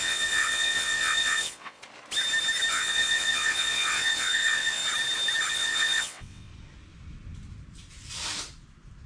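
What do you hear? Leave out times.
Random orbital sander running on a hardwood tabletop with a high-pitched whine.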